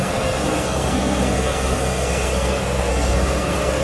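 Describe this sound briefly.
Caterpillar 312B excavator's diesel engine running steadily under load as it digs and swings earth into a dump truck, with a few sharp knocks from the bucket and boom.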